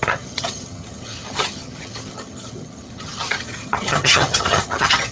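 Paper pages of a picture book being turned and rustled by hand, in a few short rustles, busiest from about three and a half to four and a half seconds in.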